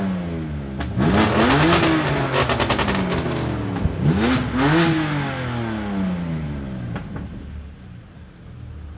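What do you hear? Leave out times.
BMW M2 Competition's twin-turbo straight-six, fitted with TTE740 turbochargers and an Akrapovic exhaust with downpipes, revved hard while standing. There are about five quick revs, each rising and falling, with crackles and pops as the revs drop. After a short lull a loud, steadier engine note takes over, rising and falling more slowly.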